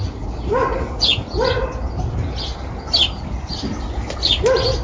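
Small garden birds chirping again and again, with a dog barking three short times.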